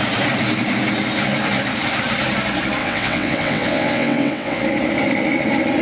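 The engine of a vintage-style hot-rod pickup truck runs at a slow, steady crawl as the truck drives past and pulls away, with a short break in the sound a little past the middle.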